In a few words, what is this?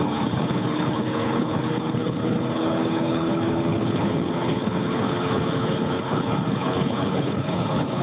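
motorcycle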